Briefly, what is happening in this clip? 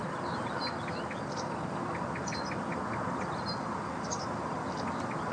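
Wild birds calling.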